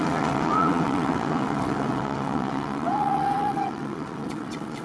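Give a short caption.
A motor vehicle passing.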